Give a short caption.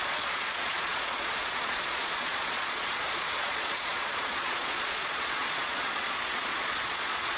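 Heavy monsoon rain falling steadily, mixed with the rush of a flooded, fast-flowing stream: an even, unbroken hiss with a few faint drop ticks.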